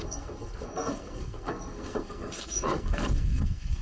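Irregular light clinks and knocks of steel load chain and a ratchet binder being handled while a bulldozer is chained down on a trailer, with a few dull thuds near the end.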